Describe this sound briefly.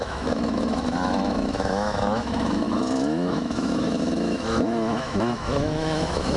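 Yamaha YZ125 two-stroke dirt bike engine, heard on board, revving up and down again and again as it is ridden through the gears.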